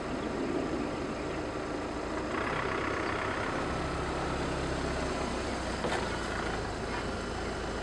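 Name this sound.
car engine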